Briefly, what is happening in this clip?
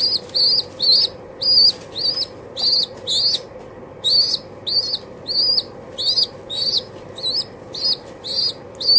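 Young pigeon squab peeping.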